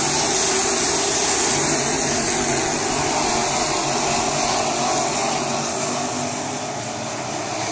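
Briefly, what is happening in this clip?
Field of crate-engine V8 dirt-track race cars running flat out around the oval, a steady drone of many engines.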